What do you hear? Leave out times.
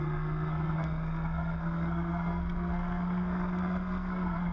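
Engine of the vehicle carrying the microphone running at road speed.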